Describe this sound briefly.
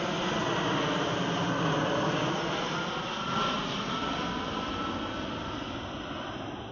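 An Airbus A320-214 airliner's CFM56-5B turbofan engines pass low overhead on approach to land.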